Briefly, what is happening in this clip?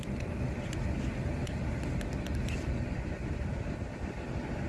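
Steady low rumbling background noise.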